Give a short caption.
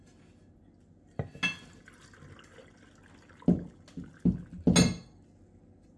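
Hot vinegar pickling brine poured from a saucepan into a glass mason jar of boiled eggs, with a trickle of liquid and scattered clinks and knocks of the pan and utensils against the jar and counter.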